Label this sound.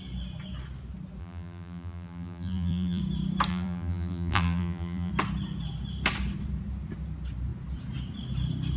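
insects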